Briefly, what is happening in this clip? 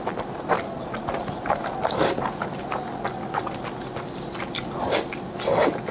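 Close-up mouth sounds of someone eating a thick, chewy starch noodle (fen haozi) from chili-oil broth: wet chewing clicks throughout.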